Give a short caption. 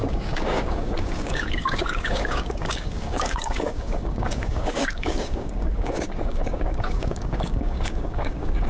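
Close-miked wet chewing and mouth sounds of bread rolls soaked in milk, with milk dripping, as a run of irregular smacks and clicks.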